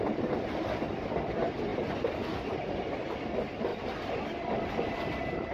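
Pakistan Railways passenger train running at speed, heard through an open coach window: a steady rumble with rapid clatter of wheels over the rails.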